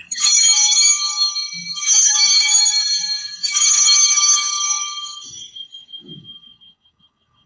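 Altar bells rung three times, each ring a bright shimmer of high tones that dies away, the last fading over about two seconds. The ringing marks the elevation of the consecrated host at Mass.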